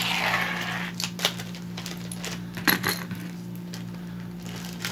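Light metallic clinks and jingling of a metal chain bracelet's links as it is picked up and handled, with a few sharp clicks over a steady low hum.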